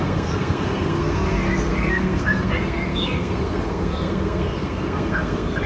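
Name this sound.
birds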